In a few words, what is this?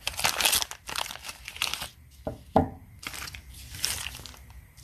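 plastic wrap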